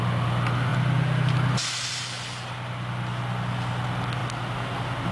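Fire truck's diesel engine idling with a steady low drone. About two seconds in, its air brakes let out one short, sharp hiss.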